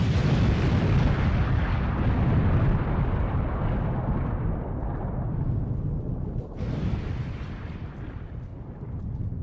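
A sudden loud blast like an explosion, then a long deep rumble that slowly dies away over the following seconds, matching a flash from the model patrol boat's gun.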